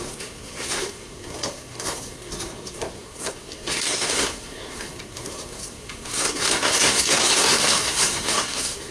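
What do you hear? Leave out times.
Dried apple slices picked off a plastic dehydrator tray and dropped into a plastic zipper bag: light scattered taps and rustles.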